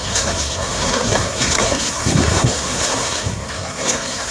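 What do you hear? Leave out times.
Repeated splashing of a swimmer's front-crawl arm strokes and kicks in a pool, with intermittent low rumbles.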